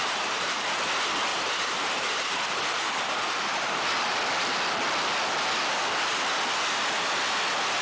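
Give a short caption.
Several truck-mounted multiple rocket launchers firing a salvo together, their rocket launches merging into one loud, unbroken rushing roar.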